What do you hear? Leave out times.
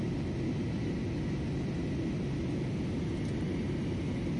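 Steady cabin noise inside a jet airliner in the climb: engine and airflow rumble heaviest in the low end, with a faint steady whine above it.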